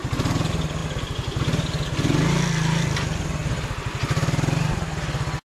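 Motorcycle engine running at low speed close to the microphone, with a quick, even beat of firing pulses. It swells a little partway through and cuts off suddenly near the end.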